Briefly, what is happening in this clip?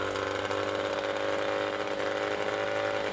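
Yamaha 20 hp two-stroke outboard motor, cowling off, started by its pull cord.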